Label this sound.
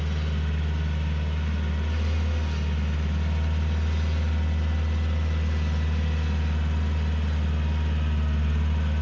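tractor engine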